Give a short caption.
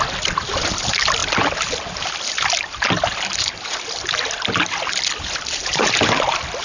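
Single-blade wooden canoe paddle strokes.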